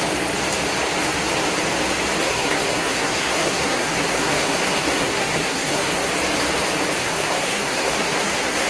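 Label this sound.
rain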